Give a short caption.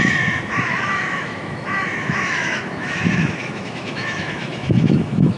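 A flock of crows calling.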